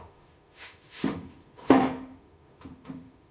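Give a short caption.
A plastic paint bucket set down on a tiled floor.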